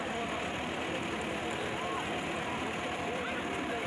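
Tractor engine running at idle close by, a steady low chugging, with men's shouts and calls from a crowd scattered over it.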